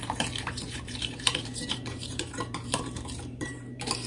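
Metal spoon stirring a spice-and-oil marinade in a bowl, with irregular clinks and scrapes against the bowl.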